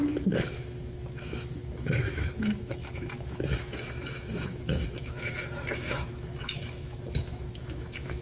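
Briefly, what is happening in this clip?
Close-up chewing of a mouthful of soft vegetable noodles.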